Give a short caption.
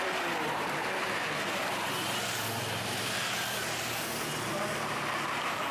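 A road-race peloton and its escort vehicles approaching along a city street: a steady, loud rush of engine and road noise, with voices in the background.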